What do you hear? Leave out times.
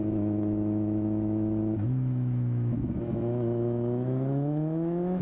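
Kawasaki Z900's inline-four through a LeoVince LV10 exhaust, heard from onboard, accelerating through the gears: the engine note climbs with each pull and drops back sharply at each upshift, several times over.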